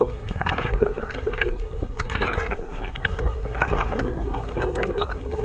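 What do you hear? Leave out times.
Underwater sound through a camera housing.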